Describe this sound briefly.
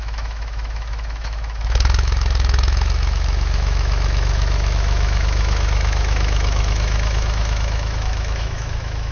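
David Brown 780 tractor's three-cylinder diesel engine running as the tractor works a front-loader bale squeeze to pick up a stack of small square hay bales.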